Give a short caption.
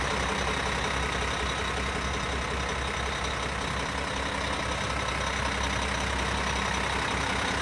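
Diesel engine of a 2002 Mack Quantum truck idling steadily.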